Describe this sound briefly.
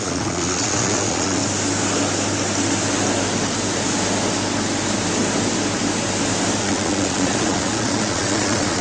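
Electrolux commercial undercounter dishwasher running its cycle: a steady pump hum with water spraying inside.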